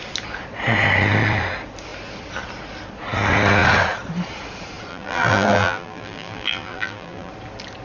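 A man making three loud, rasping throat noises with his mouth wide open, each lasting a second or less, the last one shortest. A single sharp click follows about a second after the last one.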